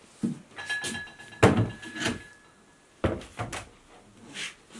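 Handling noise: a run of light knocks and thuds with rustling between them, the loudest about one and a half seconds in, and a faint steady high tone for a couple of seconds near the middle.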